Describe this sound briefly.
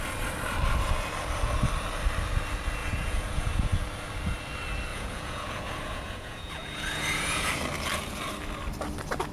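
Electric motor of a Traxxas Summit RC monster truck whining as it drives, the pitch rising and falling with speed.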